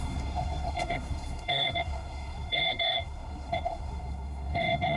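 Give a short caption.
Morse code (CW) beeping from a Xiegu X-6100 transceiver's speaker: a single steady mid-pitched tone keyed in dots and dashes over a narrow band of receiver hiss.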